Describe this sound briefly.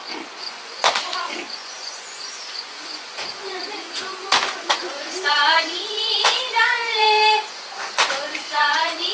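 A large knife chopping raw meat on a wooden block.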